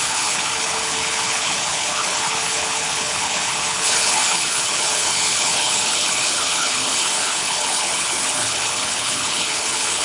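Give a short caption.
Vertical band sawmill sawing through a squared pine beam on its log carriage: a steady sawing hiss over the machine's running noise. The sound shifts several times.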